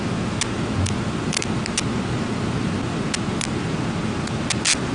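Steady low rush of water pouring over Brooks Falls, with about a dozen sharp clicks at irregular moments. The loudest click, slightly longer than the rest, comes about four and a half seconds in.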